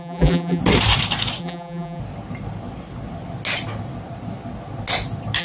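Side cutters snipping the leads of a newly soldered capacitor on a phone charger's circuit board: two loud, sharp snips about a second and a half apart in the second half. Lighter clicks from handling the board come about half a second to one and a half seconds in.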